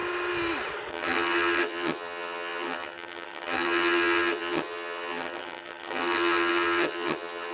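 Heng Long Tiger 1 RC tank's airsoft firing unit cycling repeatedly: a small electric motor whines up, holds for about a second and winds down, about every two seconds, with a sharp click in each cycle, over a steady hiss.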